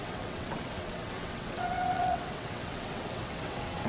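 Steady rushing background noise, with one short steady tone lasting about half a second about two seconds in.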